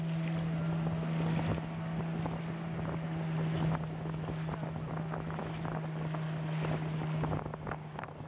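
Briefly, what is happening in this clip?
A river longboat's outboard motor running steadily at speed, with water rushing and splashing along the hull and wind buffeting the microphone.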